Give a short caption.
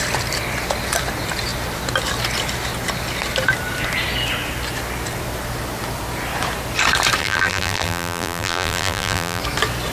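Small campfire of split wood crackling, with scattered sharp pops and clicks, and now and then the knock of split sticks being laid onto the fire.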